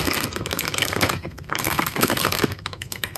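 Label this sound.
plastic wrapper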